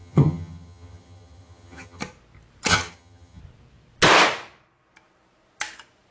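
Fedarm SS12 (Hatfield) single-shot break-action shotgun being worked by hand, with several clacks and clicks of the action. About four seconds in comes the loudest sound, a sharp pop as the hammer sets off a shotshell primer. The lightened hammer spring is still striking hard enough to fire it.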